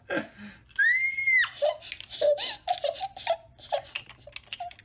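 A child's high-pitched squeal about a second in, then giggling, with many sharp clicks of small round candies falling and skittering on a stone countertop.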